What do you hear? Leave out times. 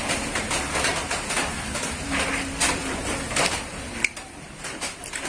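A metal fork tapping and scraping in a ceramic bowl while santol fruit is eaten close by.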